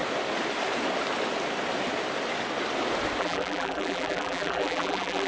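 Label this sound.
stream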